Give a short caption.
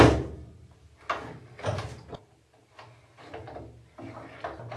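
Metal clamps being loosened and lifted off wooden cauls on a glued-up ash panel: a string of irregular metal-and-wood clunks and clatters.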